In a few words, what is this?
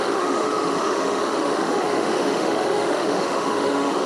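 robot vacuum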